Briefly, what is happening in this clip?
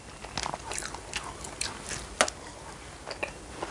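Mouth sounds of someone chewing kimbap, a Korean seaweed rice roll: soft irregular wet clicks.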